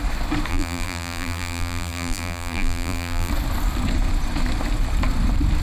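Mountain bike riding downhill on a dirt forest trail, heard from a rider-mounted camera: a steady low rumble of tyres and wind on the microphone, with scattered sharp clicks and rattles from the bike.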